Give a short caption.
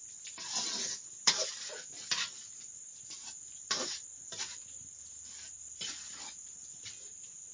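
A ladle stirring dal in a metal kadai, with irregular clinks, knocks and scrapes against the pan. Crickets chirr steadily throughout.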